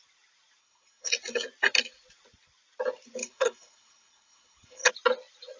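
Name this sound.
northern cardinal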